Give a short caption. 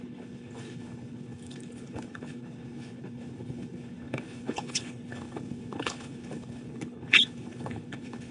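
Hands crumbling and spreading damp coconut coir in plastic bins: soft rustling and crunching.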